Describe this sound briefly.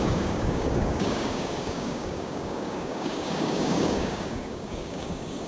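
Surf washing up a sandy beach at the water's edge, with wind rumbling on the microphone; the rush swells and fades as the waves come in. A couple of sharp clicks stand out along the way.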